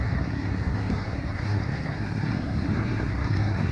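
Swaraj farm tractor's diesel engine running steadily at low revs, with people's voices mixed in.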